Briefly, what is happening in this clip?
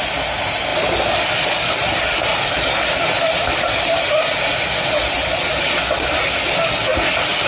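Onion-tomato masala sizzling steadily in oil in an aluminium pressure cooker as it cooks down, stirred with a wooden spatula, with a few light taps.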